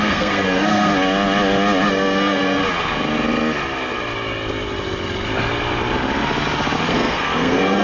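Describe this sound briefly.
2023 KTM 300 XC two-stroke dirt bike engine being ridden on a trail, its pitch rising and falling with the throttle and gear changes.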